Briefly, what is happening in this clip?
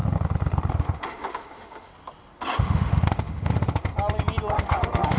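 Yamaha Star motorcycle engine running as the bike pulls away and rides down the street.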